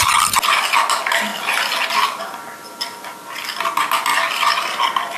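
Small metal whisk stirring a thick gelatin and sugar syrup mixture in a glass bowl, a faint scraping and light clinking against the glass. It is loudest at first and dies down after about a second, carrying on faintly.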